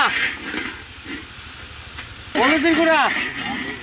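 Masala sizzling in hot oil in a large iron wok over a wood fire. A person's drawn-out vocal call sounds at the start, and another comes about two and a half seconds in.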